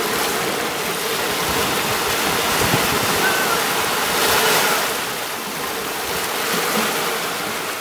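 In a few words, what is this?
ocean waves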